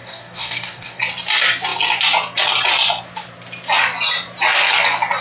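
Plastic wrapper of a Panini Prizm World Cup trading-card fat pack crinkling and tearing as it is opened by hand, in a series of sharp crackly bursts.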